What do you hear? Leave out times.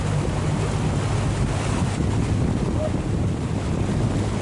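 Floodwater churning and rushing along the side of a vehicle as it drives through the flooded road, over the steady low hum of its engine, with wind buffeting the microphone.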